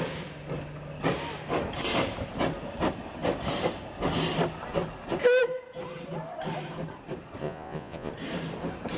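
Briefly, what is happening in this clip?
Puffing Billy narrow-gauge steam locomotive pulling away.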